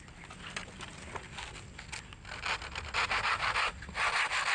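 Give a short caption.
Handsaw cutting a wooden plank by hand, in three bouts of quick back-and-forth strokes with short pauses between. After the last bout there are only a few light knocks and scrapes.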